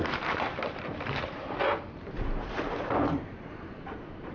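Cardboard box and packing being handled and moved: a run of short rustles and light knocks, the loudest a little over two and a half seconds in, quieter after that.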